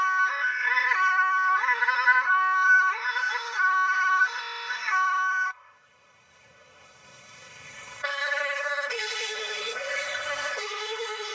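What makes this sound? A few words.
siren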